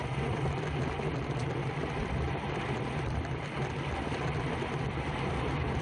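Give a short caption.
Steady wind rush on a handlebar-mounted camera's microphone, with tyre noise from a road bike riding at about 24 mph.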